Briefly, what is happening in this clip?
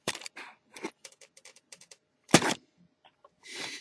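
Handling noise of a camera being grabbed and moved: a scatter of small clicks, taps and rubs.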